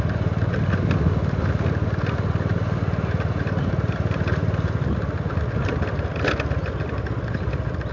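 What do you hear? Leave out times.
Motor vehicle engine running steadily.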